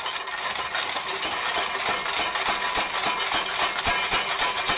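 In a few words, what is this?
power hammer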